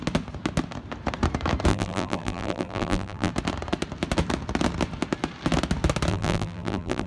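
Aerial fireworks display: a rapid, continuous barrage of sharp shell-burst bangs and crackles, many a second, with no pause.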